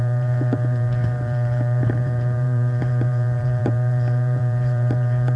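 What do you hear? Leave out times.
Loud, steady electrical hum: one strong low tone with many even overtones, unchanging throughout, with scattered short clicks over it.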